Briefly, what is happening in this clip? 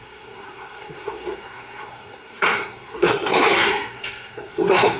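Thin galvanized sheet-metal box being handled.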